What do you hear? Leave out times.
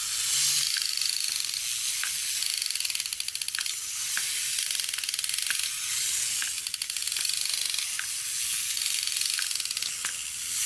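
Marx 1960s tin wind-up mechanical gorilla running on its spring motor: the rasping clicking, gurgling growl mechanism works steadily while the jaw opens and closes.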